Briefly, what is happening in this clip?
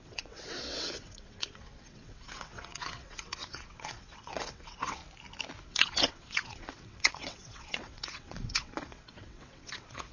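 Close-miked chewing and biting, with crisp crunches and many short mouth clicks, from someone eating fried chicken and spicy instant noodles.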